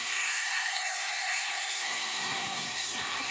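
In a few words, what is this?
nitro engine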